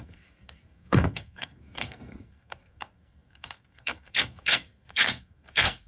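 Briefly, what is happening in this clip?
Metal hand-tool parts of a PVC cutter being handled and fitted together on a workbench: scattered light clicks and knocks.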